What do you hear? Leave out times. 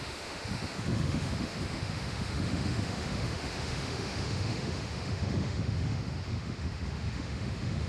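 Small waves breaking and washing up a sandy beach, with wind gusting against the microphone in irregular low rumbles.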